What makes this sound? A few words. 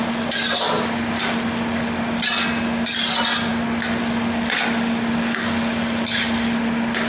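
spatula stirring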